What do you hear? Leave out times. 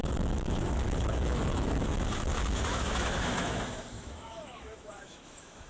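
Loud, steady rush of wind on the microphone and rumbling running gear of an Arrow Dynamics suspended roller coaster train in motion, heard from a rider's seat.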